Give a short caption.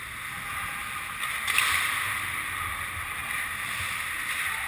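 Ice hockey rink sound: skate blades scraping and swishing on the ice over a steady low rumble.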